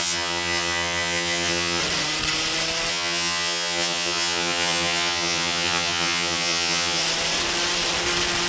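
Racing kart engine running at high revs from on board, with a steady rush of wind noise; its pitch climbs slowly as the kart accelerates, then the engine note jumps to a steadier tone about halfway through.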